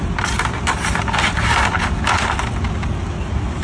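Soft scraping and rustling handling noises in a few short, irregular bursts.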